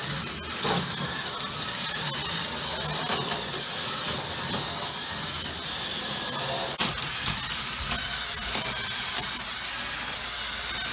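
Small electric motors and plastic gearing of LEGO Technic battlebots whirring as they drive and push across a plywood arena floor, with a few sharp knocks where they bump.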